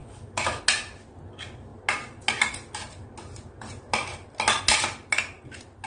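Metal spoon clinking and scraping against a plate and a glazed ceramic mortar as soaked poppy seeds are scraped into the mortar: a run of sharp, irregular clicks and scrapes.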